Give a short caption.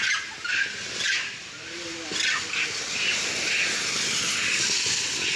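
Several short, shrill squeals from monkeys crowded into a wire trap cage.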